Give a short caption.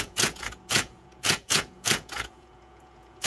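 Brother Correct-O-Ball XL-I electric ball typewriter being typed on: the single typeball element strikes the platen in quick irregular runs of keystrokes with short pauses between them.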